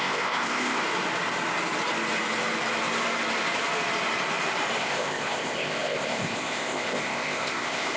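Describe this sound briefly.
Model railway trains running on the layout: the steady whirr of small electric locomotive motors and wheels on the track.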